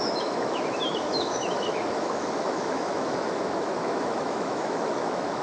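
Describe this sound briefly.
Fast mountain river rushing over rocks, a steady, even sound of water.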